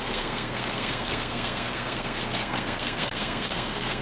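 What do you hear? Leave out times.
Waffle-shop kitchen noise.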